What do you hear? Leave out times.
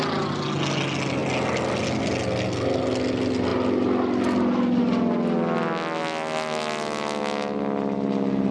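Propeller warbirds flying past: a P-51 Mustang's Rolls-Royce Merlin V12 and a radial-engined trainer in formation, their engine tones sweeping in pitch as they pass.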